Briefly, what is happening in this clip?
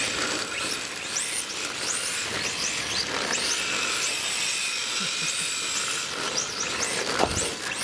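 Electric motors of 1/10-scale RC drift cars whining up and down in pitch as they speed up and slow down, with tyres scrubbing and squealing on asphalt while the cars slide.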